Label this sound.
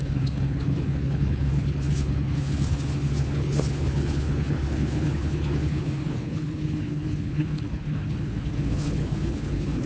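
engine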